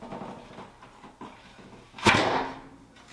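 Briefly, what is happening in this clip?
Builder's grade bathroom mirror popping loose from the wall.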